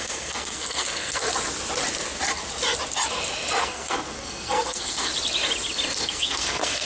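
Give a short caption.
Old English sheepdog moving about in a muddy stream.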